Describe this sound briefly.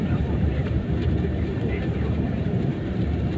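Steady cabin rumble of a jet airliner taxiing, its engines running at low power.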